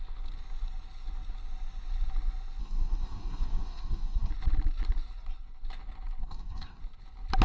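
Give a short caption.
Mountain bike descending a rough dirt trail, heard from a chest-mounted action camera: continuous rumble and rattle from the trail with wind on the microphone, broken by a few sharp knocks from bumps.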